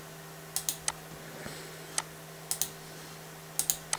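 Computer mouse clicking: a few short, sharp clicks, some in quick pairs, over a faint steady low hum.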